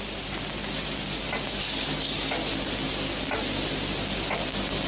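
A clock ticking about once a second over a low steady hum.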